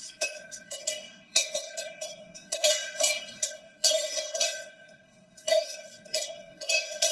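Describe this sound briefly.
Cowbells on grazing cattle clanking in an irregular, almost unbroken jangle of metallic strikes.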